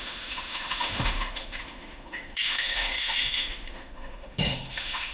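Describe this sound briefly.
Kitchen faucet running on and off into a stainless steel sink while dishes are washed. About ten sharp knocks and clatters of a jar and a bowl against the sink are scattered through the running water.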